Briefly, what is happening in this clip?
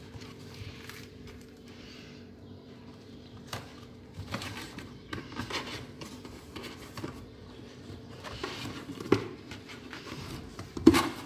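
Rustling and scraping in a cardboard box holding two cats on a cloth.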